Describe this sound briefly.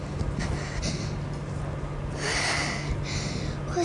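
A boy breathing hard and gasping.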